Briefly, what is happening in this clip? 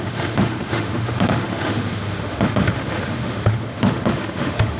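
Fireworks aerial shells going off.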